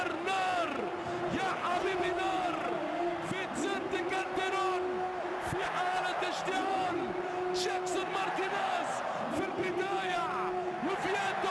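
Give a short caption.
Excited football commentator's voice, shouting and drawing out exclamations over a goal replay, with stadium crowd noise beneath.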